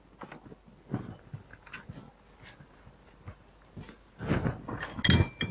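Porcelain lantern and its battery base being handled: near silence with faint light clicks, then a single sharp knock of ceramic with a brief ring about four and a half seconds in.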